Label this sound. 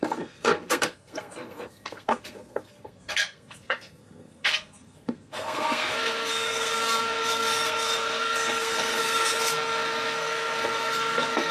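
power tool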